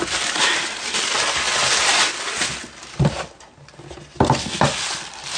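Tissue paper rustling and crumpling for about three seconds as it is pulled off, then several light knocks and rustles as the cardboard box with its bubble-wrap lining is handled.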